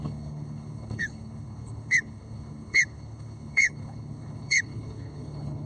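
An osprey calling: five short, sharp whistled notes, each dipping in pitch, given about one a second, the first one fainter than the rest.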